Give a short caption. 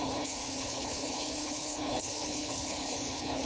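Air-fed paint spray gun hissing as it lays a tack coat of epoxy primer.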